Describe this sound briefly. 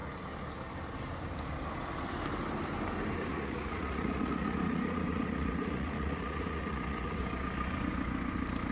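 JCB 4CX backhoe loader's diesel engine running as the machine drives across the yard.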